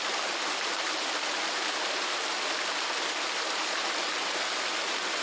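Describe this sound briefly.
Rushing river water, a steady even hiss that does not change.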